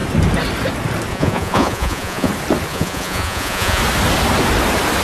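Heavy rain pouring down steadily. A few short sharp taps or knocks come about one and a half to three seconds in, and the rain's hiss grows fuller in the second half.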